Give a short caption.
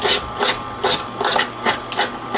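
Knife chopping through tomato onto a wooden chopping board while dicing.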